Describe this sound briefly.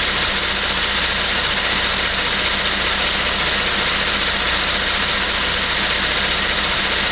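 2012 Cadillac SRX's 3.6-litre direct-injection V6 idling steadily, heard close up at the open engine bay, a few minutes into warm-up after a cold start.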